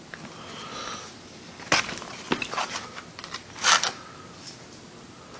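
A few light clicks, then a short rustling scrape just before four seconds in: a wooden spoon set down into a foil-lined takeout tray, crinkling the foil.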